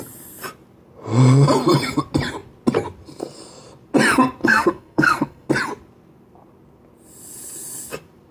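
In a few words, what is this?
cough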